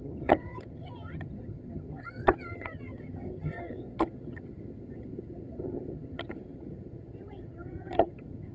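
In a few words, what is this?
kayak paddling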